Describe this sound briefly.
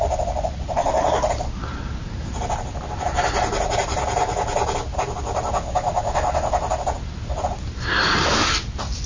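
Graphite pencil sketching on paper: faint, quick back-and-forth strokes, with a couple of short breaks.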